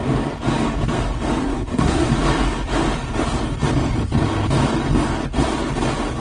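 Hand-held gas torch burning with a steady, rough rushing noise and a slight flutter as its flame heats a coin to anneal it, softening the metal so it can be worked.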